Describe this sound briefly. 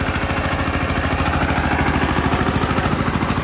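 VST Shakti 130 DI power tiller's single-cylinder diesel engine running steadily with an even chugging beat.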